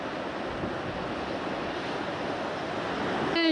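Steady rush of ocean surf breaking on a rocky shore, with a brief voice near the end.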